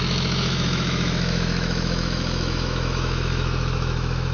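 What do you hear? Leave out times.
Tractor engine running steadily under load while plowing.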